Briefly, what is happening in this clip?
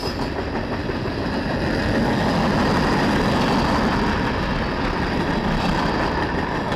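Covered hopper cars of a freight train rolling past close by.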